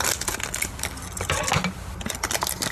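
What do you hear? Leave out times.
Pokémon trading cards being handled as a booster pack is gone through: short crisp rustles and flicks of card stock in a few bunches.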